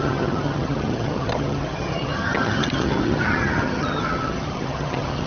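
Crows cawing in short bursts, about two and three seconds in, over steady outdoor background noise, with three sharp clicks.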